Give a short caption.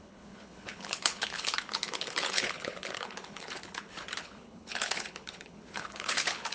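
Clear plastic bag crinkling in several bursts of crackling as cubed cheese is shaken out of it into a bowl of sauce.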